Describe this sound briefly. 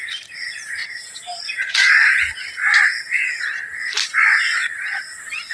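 Crows cawing.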